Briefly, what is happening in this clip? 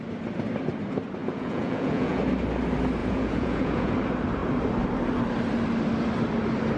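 Steam locomotive working toward the listener, its exhaust chuffing in quick, even beats.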